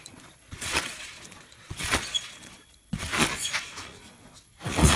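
Trampoline being bounced on: a thump from the mat with springs creaking, about once a second, the heaviest thump near the end.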